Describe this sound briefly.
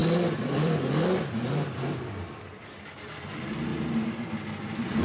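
The V8 of an 1800 hp modified Ford GT is being revved while the car stands still.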